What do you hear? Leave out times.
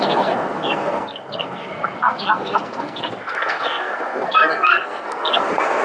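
Birds chirping: many short, high calls repeated throughout.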